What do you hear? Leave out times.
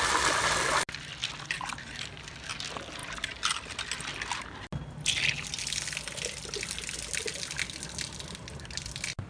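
Water poured in a steady stream into a bowl of dry chana dal (split chickpeas).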